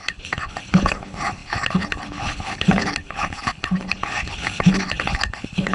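Dragon boat crew paddling in time: a low beat about once a second with each stroke, with splashes and knocks of paddles in the water and against the boat.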